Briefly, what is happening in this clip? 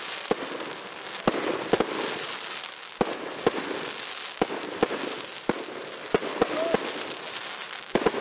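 Fireworks display.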